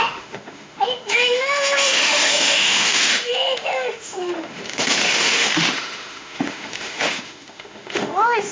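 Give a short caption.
A toddler's high voice babbling and exclaiming, with bursts of wrapping paper crinkling and tearing.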